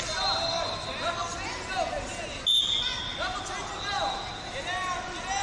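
A referee's whistle blows sharply about two and a half seconds in, the loudest sound here, over a run of short rubber-soled shoe squeaks on the wrestling mats and shouting across a large gym.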